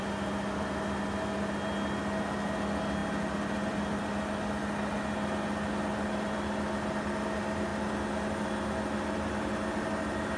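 Profilo CMS140DTR front-loading washing machine spinning at 1200 rpm: a steady mechanical hum from the motor and drum at full spin speed.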